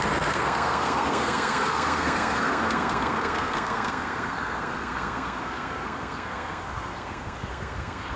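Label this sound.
vehicle noise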